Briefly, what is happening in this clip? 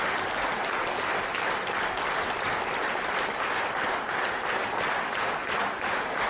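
Theatre audience applauding.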